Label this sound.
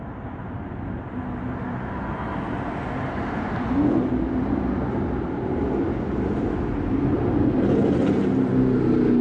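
ambient noise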